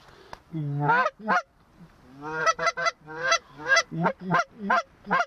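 Goose calling: one long honk about half a second in, then a quick run of about ten short, loud honks and clucks, of the kind a hunter blows on a goose call to turn a passing flock toward the decoys.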